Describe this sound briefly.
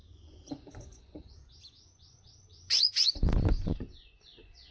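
Sunbird (kolibri sepah raja) calling.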